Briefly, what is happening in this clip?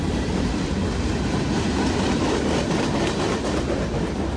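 Freight cars of a CN mixed freight train (centerbeam flatcar, covered hoppers, gondolas) rolling past close by: a steady rumble of steel wheels on rail with repeated wheel clicks.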